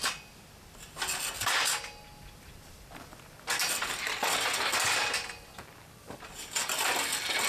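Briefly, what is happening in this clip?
Steel scaffolding frames and cross-braces clanking and rattling as a scaffold tower is moved and put together. There are several bursts.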